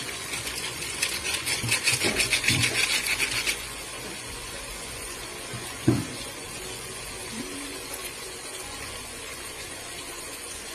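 A paper masala packet being shaken and tapped empty over a cooking pot: a fast, even crinkling rattle for about three and a half seconds. A single sharp knock comes about six seconds in.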